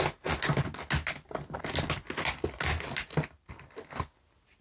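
Clear plastic blister packaging crinkling and clicking as a toy is handled in its tray, a quick run of sharp rustles that stops abruptly about four seconds in.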